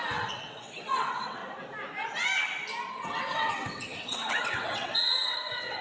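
Volleyball rally on a wooden gym floor in an echoing hall: sharp hits of the ball, a loud one about a second in, with short high-pitched squeaks of sneakers on the hardwood and players' and onlookers' voices calling out.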